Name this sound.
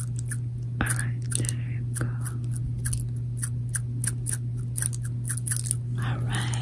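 fingernail clicks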